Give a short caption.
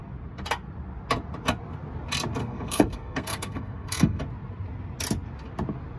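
Hand ratchet clicking in quick runs of strokes with short pauses between them, tightening the fog light mounting bolts.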